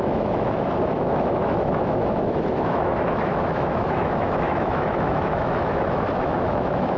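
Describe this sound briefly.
Road-milling equipment running steadily and loudly: an asphalt milling machine's diesel engine and cutter drum grinding off the pavement, with dump truck engines.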